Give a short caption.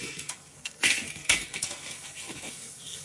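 Chowmein being stir-fried in a wok: a steady frying sizzle.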